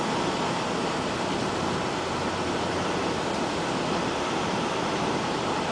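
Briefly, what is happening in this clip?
Steady engine and airflow noise inside the cabin of a Boeing 757 on final approach, heard from a window seat beside the engine.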